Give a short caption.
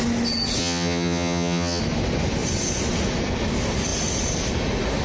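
Indian Railways express train running through a station at speed.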